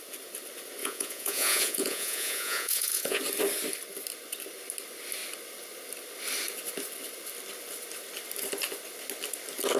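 A small precision screwdriver working tiny screws out of the Lomo LC-A camera's circuit board, with fingers handling the metal and plastic camera body: faint scrapes, small clicks and rustling. A louder cluster of clicks comes near the end.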